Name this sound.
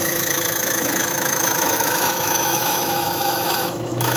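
wood lathe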